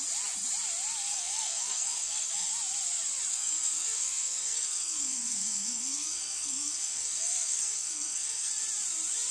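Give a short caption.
Air-powered sander with a small sanding pad pressed against a maple disc spinning on a lathe: a loud, steady hiss, with a fainter whine that rises and falls in pitch as the pad bears on the wood.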